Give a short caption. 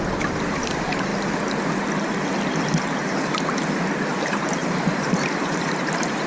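Steady rushing of river water flowing around the wading angler.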